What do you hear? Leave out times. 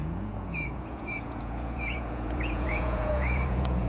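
Wind noise and small clicks as a roll of Mentos mints is handled and opened.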